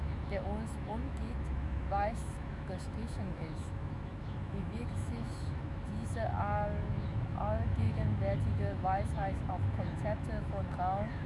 Str. des 17. Juni, Berlin, Deutschland - Lesegruppedololn XI Teil 1
The reading group "Lesegruppedololn" reads texts dealing with colonialism and its consequences in public space. The places where the group reads are places of colonial heritage in Berlin. The text from the book "Myths, Masks and Themes" by Peggy Pieshe was read at the monument of Frederick I and Sophie Charlotte, who stands in colonial politics and the slave trade next to a 3-lane road.